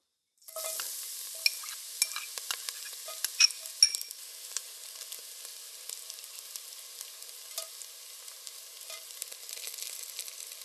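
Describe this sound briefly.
Whole spices, garlic and onion sizzling in hot olive oil in an enamelled cast-iron pot.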